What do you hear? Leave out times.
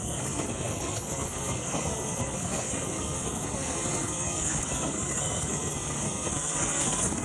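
Drone's motors and propellers running steadily in flight, heard close up from the camera on the drone as an even high hiss over a low rumble, with wind rushing on the microphone.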